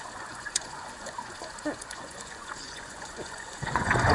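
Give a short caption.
Scuba regulator breathing heard underwater.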